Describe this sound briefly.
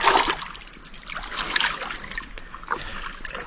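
Water splashing and trickling unevenly, with many small splashes and spatters.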